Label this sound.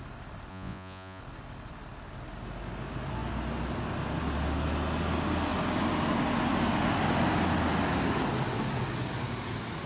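garbage truck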